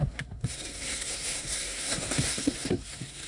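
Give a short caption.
Clatter of a pan and utensils.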